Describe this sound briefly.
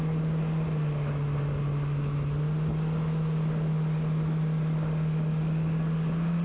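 Outboard motor running at steady speed, driving a small aluminum fishing boat through a narrow weedy channel.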